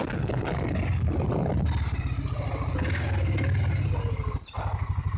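Small vehicle engine running steadily while the vehicle is driven, a low pulsing throb. About four and a half seconds in, a sharp knock with a brief high squeak.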